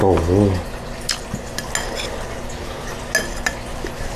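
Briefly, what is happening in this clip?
Spoons clinking and scraping against bowls during a meal at a table.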